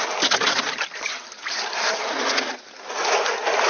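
Water sloshing and splashing in a plastic barrel, in two rushing bursts.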